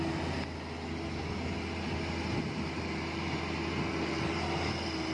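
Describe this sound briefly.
Hitachi hydraulic excavator's diesel engine running and working under load as it digs and swings soil, with a whine that shifts in pitch as the load changes.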